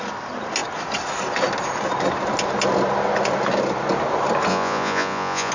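Scattered sharp clicks and light knocks from a truck's plastic interior door handle and its metal linkage rod being worked into place inside the door. A steady low hum runs underneath.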